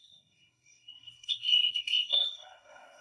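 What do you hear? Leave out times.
Javan grey-throated white-eye (opior jawa) calling to provoke a rival.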